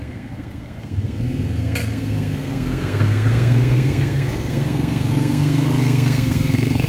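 Engines of a pickup truck and a motorcycle passing close by, swelling from about half a second in and rising in pitch around the middle as they pull through.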